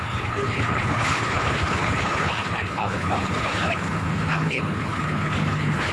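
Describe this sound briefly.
Motor vehicle engine running steadily, with a man talking over it.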